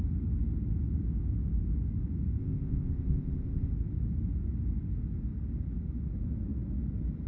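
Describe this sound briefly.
Cabin noise of a Boeing 737-800 landing and rolling out.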